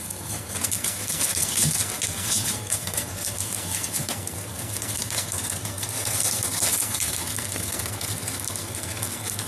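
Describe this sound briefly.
Rabbits chewing and tugging at a cardboard tube toy wrapped in brown paper: irregular crinkling and rustling of paper and cardboard, with quick small gnawing clicks throughout.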